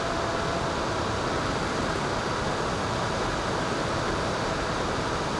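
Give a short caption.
Onboard audio from an FPV Penguin model airplane in flight.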